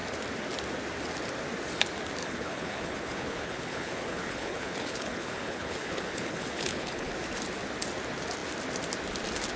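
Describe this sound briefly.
River water flowing steadily.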